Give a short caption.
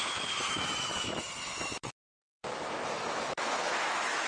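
An F/A-18 fighter jet's twin engines swelling to a loud peak as it lands on the carrier deck, with wind on the microphone and a whine that falls in pitch as the engines wind down.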